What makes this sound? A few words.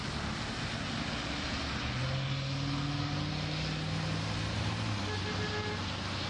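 fire truck siren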